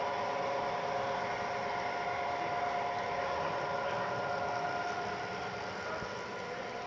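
O scale model freight train rolling past on the layout track: a steady rumble of wheels on rails with a steady hum over it, easing off a little near the end.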